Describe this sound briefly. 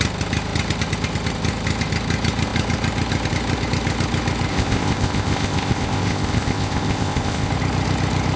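An engine running with a regular beat that gradually quickens.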